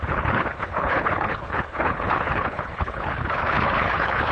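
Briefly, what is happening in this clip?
Wind rushing and buffeting over the microphone of a rider moving along the road, with low, irregular rumbling gusts.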